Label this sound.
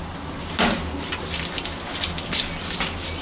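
dog bath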